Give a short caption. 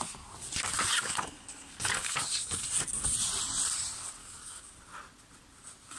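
A sheet of A5 copy paper being folded by hand on a tabletop: irregular rustling and scraping strokes as fingers slide along the paper and press the creases flat, with short quiet pauses between folds.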